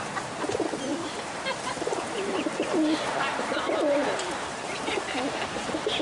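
A feeding flock of feral rock pigeons cooing, with many short coos overlapping one another throughout.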